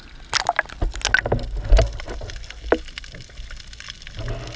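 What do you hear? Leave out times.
Muffled sloshing and bubbling of water around an underwater camera as a snorkeler swims near the surface, with several irregular louder splashes and knocks.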